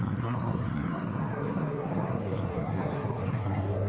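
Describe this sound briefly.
A steady, low engine drone with a deep hum that swells slightly and holds through.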